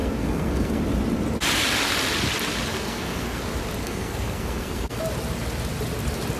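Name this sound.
thunderstorm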